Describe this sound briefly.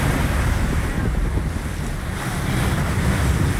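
Wind buffeting the microphone over the steady wash of waves at sea, alongside a boat.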